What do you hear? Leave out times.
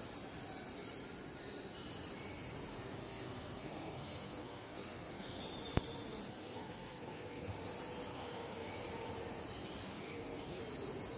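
Night insect chorus: a steady high-pitched trill.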